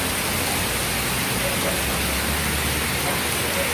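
Heavy tropical rain pouring down steadily onto the road, pavement and stall roof: an even, unbroken hiss of rain.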